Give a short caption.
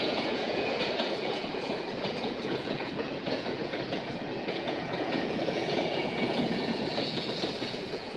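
Freight train of tank cars and grain hoppers rolling past close by, just behind its ALCO RSD-16 diesel locomotive.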